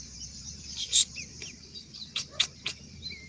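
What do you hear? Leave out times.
Rural outdoor ambience.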